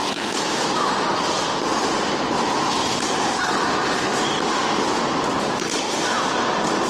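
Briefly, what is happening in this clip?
Tennis rally on an indoor court: irregular sharp knocks of the ball on rackets and court, with a few short shoe squeaks, over a steady background of hall noise.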